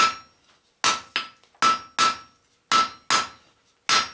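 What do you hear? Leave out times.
Hand-forged cross-peen hammer made from 1912 train rail striking a red-hot steel bar on an anvil.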